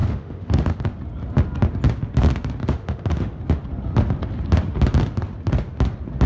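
Aerial fireworks shells bursting in quick succession: many overlapping bangs, several a second, over a continuous low rumble.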